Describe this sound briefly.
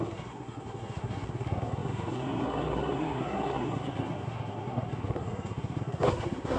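A vehicle engine running steadily with a fast, even pulsing, its pitch shifting a little now and then.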